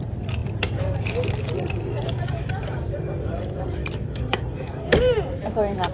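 Scattered sharp clicks and clatter of oyster shells and cutlery on a plate over a steady low hum and faint background voices, with one loud, short voice call about five seconds in.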